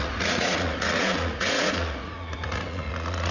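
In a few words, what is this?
truck engine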